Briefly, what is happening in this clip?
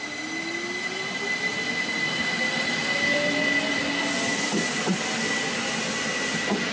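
Train pulling away.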